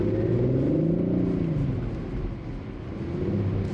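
Audi car engine heard from inside the cabin, revving up under throttle to a peak about a second in, then easing off, and picking up again briefly near the end.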